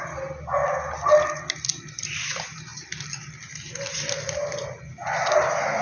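Shelter dogs barking in the kennels, in bouts of about a second with quieter gaps between; the loudest bout comes near the end.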